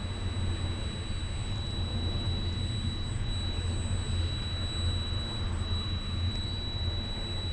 heiderscheid, wind power plant
Standing by a wind mill on a windy summer morning. The steady sound of a inside generator and the regular movement sound of the mills wings. In the distance the traffic of the nearby street.
Heiderscheid, Windkraftwerk
Neben einer Windmühle an einem windigen des im Turm befindlichen Generators und das Geräusch der regelmäßigen Bewegung der MWindrotoren. In der Ferne der Verkehr auf der Straße.
Heiderscheid, éolienne
Debout au pied du mât de l’éolienne. Un avion à moteur traverse le ciel, des oiseaux gazouillent et le bruit du mouvement des pales de l’éolienne.
Project - Klangraum Our - topographic field recordings, sound objects and social ambiences